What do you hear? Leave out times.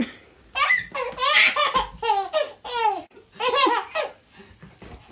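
A toddler laughing in several bouts of high-pitched giggling and squealing laughter, with short pauses between them.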